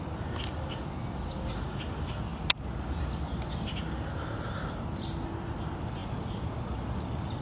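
Steady low rumble of outdoor background noise with faint bird calls, broken once by a single sharp click about two and a half seconds in.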